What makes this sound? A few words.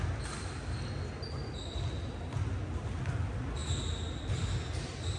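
sneaker squeak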